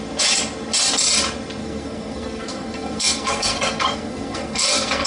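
Hand ratchet clicking in about five short bursts with pauses between, as the rear sprocket bolts are run down snug on the wheel hub.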